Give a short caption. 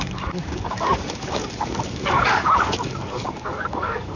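A flock of domestic chickens clucking.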